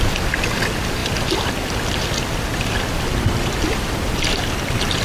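Water trickling and dripping off a round hoop crab net as it is lifted out of shallow water, with small waves lapping at the edge.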